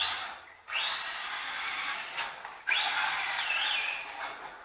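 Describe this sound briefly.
The brushless electric motor of a Reely Firestar 1/10 2WD RC car whines in repeated throttle bursts as the car is driven in drifts. Each burst is a rising whine that cuts off.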